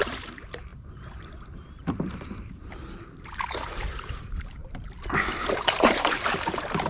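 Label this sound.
fish splashing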